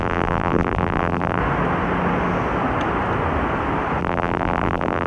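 Steady open-air ambience of a football pitch during a match, an even background noise with no commentary, and a single short thud about half a second in.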